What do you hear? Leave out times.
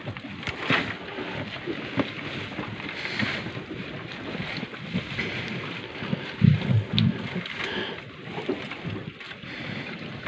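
Dry hay rustling and crackling as it is handled.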